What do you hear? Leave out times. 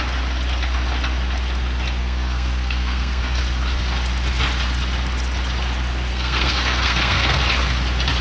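Kubota B2601 compact tractor's three-cylinder diesel running under load as it pushes wet, heavy snow with a plow, getting steadily louder as it comes closer, with a rushing scrape of blade and snow over the engine.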